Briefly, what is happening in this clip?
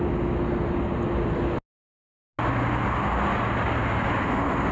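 Steady street-traffic noise from the road alongside: a continuous loud rushing hiss over an uneven low rumble.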